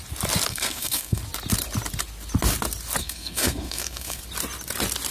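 A woven plastic sack crinkling and rustling as handfuls of dry grass and stones are stuffed into it, with a few sharp knocks along the way and a longer burst of rustling near the end.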